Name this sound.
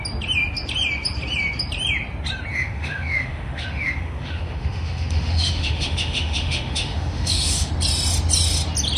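songbird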